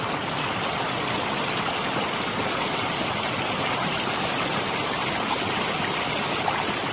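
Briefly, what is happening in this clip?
Steady rushing noise of running water, even and unchanging throughout.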